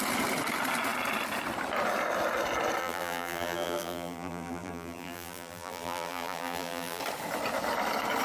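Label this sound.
wooden cart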